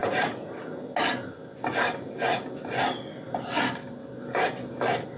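Kitchen knife slicing a small tomato lengthwise and tapping through onto a wooden chopping board: a string of short, irregular knife strokes, about one or two a second.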